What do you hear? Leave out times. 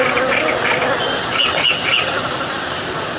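A flying insect buzzing.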